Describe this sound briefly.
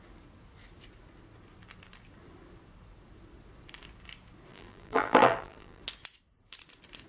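Scattered metallic clicks and clinks of a small steel open-end wrench and nut against a metal disc on a threaded shaft as the nut is tightened by hand.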